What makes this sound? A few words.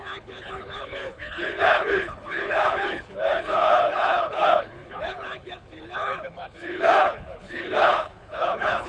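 crowd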